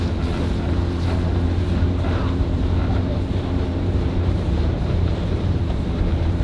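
Outboard engine of a motor launch running steadily alongside the rowing eights, a low hum, with wind buffeting the microphone.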